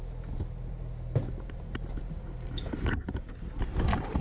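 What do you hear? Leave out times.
Small fishing boat's engine running slowly with a steady low hum while it comes alongside, with scattered knocks and clatter of gear on the deck.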